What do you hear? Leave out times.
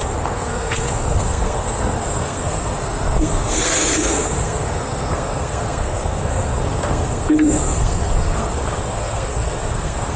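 Steady high-pitched drone of insects. A few short knocks of things being set down on a wooden plank come over it.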